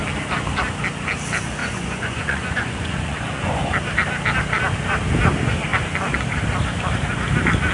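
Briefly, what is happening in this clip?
Water birds calling in runs of short, quick notes, in several bouts, over a low steady rumble.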